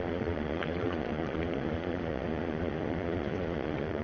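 Steady rush of a flowing river at the bank, with a couple of faint water splashes about a second in from hands working at the surface.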